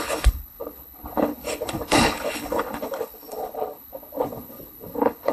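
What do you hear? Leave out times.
Handling noise from a plastic toy radio-controlled boat: softer taps and rustles, and two sharp knocks.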